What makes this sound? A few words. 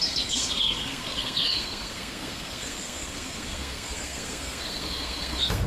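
bird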